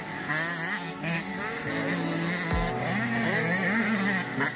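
Several 85 cc two-stroke motocross bikes racing, their engines revving up and down with overlapping pitches as they accelerate and shift.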